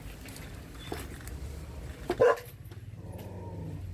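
A dog barks sharply about two and a half seconds in, then gives a longer drawn-out call near the end. Underneath are light knocks of a cleaver chopping on a wooden board.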